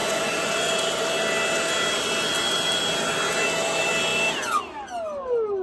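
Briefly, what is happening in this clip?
Milwaukee M18 FUEL cordless brushless leaf blower running on its low speed setting.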